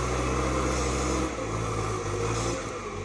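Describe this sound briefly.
Merlo telehandler's diesel engine working under load as it drives up a silage clamp, with a whine that wavers in pitch over the engine note.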